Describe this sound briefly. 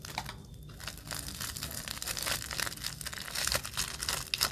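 Plastic piping bag crinkling as it is squeezed, with small white beads spilling out of its tip and pattering onto a glass dish.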